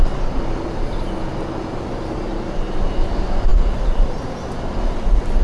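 Wind rumbling and buffeting on the microphone in uneven gusts, with a faint steady hum in the first couple of seconds.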